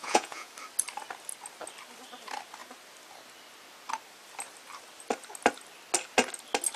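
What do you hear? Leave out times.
A dog eating dry kibble from a stainless steel bowl: bursts of crunching and sharp clicks and clinks against the metal, with quiet gaps between.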